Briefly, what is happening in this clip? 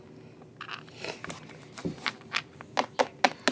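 Littlest Pet Shop plastic toy figures knocking and tapping on a wooden tabletop as they are moved about.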